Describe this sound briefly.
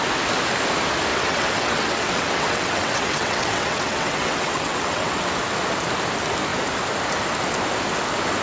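River water rushing over rock ledges and rapids in a rocky gorge.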